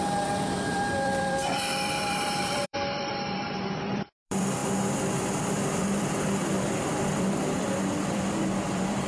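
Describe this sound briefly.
Melbourne suburban electric train running past with a steady electric whine over wheel and rail noise.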